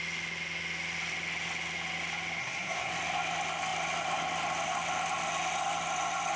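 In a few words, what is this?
trencher engine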